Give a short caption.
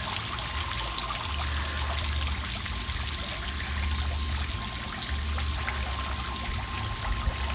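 Backyard pond's spray fountain and small rock waterfall: water trickling and splashing steadily into the pond.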